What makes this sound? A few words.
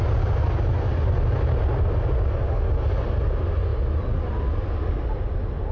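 jet airliner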